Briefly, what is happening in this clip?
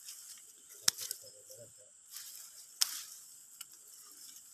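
Dry hill-rice stalks and leaves rustling and crackling as a hand gathers ripe panicles, with sharp snips at irregular intervals from scissors cutting the stalks.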